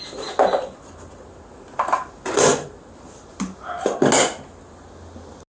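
Short plastic clicks and knocks as a dust bag and its plastic holder frame are handled and fitted into a canister vacuum cleaner's dust compartment. The two loudest come about two and a half and four and a half seconds in.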